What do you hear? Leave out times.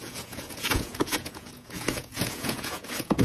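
Plastic wrapping crinkling and tearing as packaged items are handled and unwrapped in a cardboard box, in irregular bursts with short pauses.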